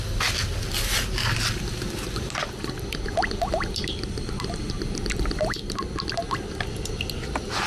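Wet food being handled in cookware: squishing and scraping, with scattered sharp clicks and light knocks.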